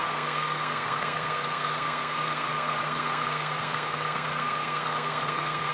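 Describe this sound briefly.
4 GPM gas-engine pressure washer running steadily under load, with a steady high whine over the engine note and a hiss of water spray from the wand striking concrete.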